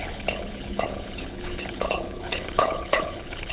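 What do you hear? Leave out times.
Tin can on a wire bail being lowered on string down a drilled well's metal casing, knocking against the pipe wall as it descends: a string of irregular light metallic clinks, each ringing briefly in the casing.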